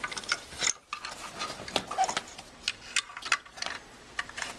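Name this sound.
inflating pontoon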